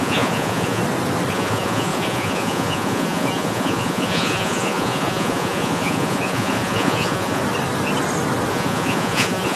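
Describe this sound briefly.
Baby chicks and turkey poults peeping: a scatter of many short, high peeps throughout, faint over a steady low hiss.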